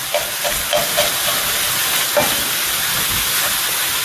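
Ground chicken, onion and water chestnuts sizzling in a hot nonstick frying pan as a spatula stirs them, with a few light knocks of the spatula against the pan in the first second and a half and one more about two and a half seconds in.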